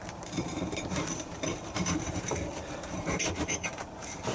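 A knife sawing through a crisp toasted sandwich, the crust rasping and scraping, with two sharp clicks of the blade against the plate about a third and two thirds of the way through.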